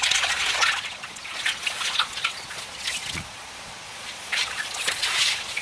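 Pet mink splashing and paddling in a galvanized tub of water: irregular splashes and drips, with a short lull about halfway.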